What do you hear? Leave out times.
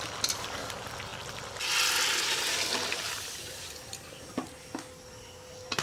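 Small perch and potatoes cooking in spicy gravy in a metal wok, bubbling and sizzling, with scattered clicks against the pan.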